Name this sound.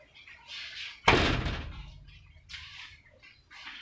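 tailgate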